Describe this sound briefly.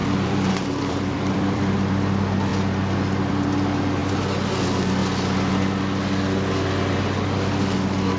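Husqvarna YTH22V46 lawn tractor's V-twin engine running steadily under load while the mower deck cuts tall grass and brush, with scattered sharp ticks of stems and sticks striking the blades.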